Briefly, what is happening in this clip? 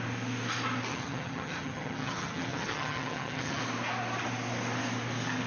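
Ice hockey play on a rink: skates scraping and sharp clacks of sticks and puck, scattered irregularly over a steady low hum and a background of spectator chatter.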